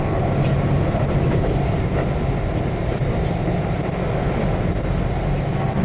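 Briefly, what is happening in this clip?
Keihan 8000 series electric train running, heard from inside its front car: a steady rumble of wheels on rail with faint whining tones that drift slowly up and down in pitch, and an occasional click.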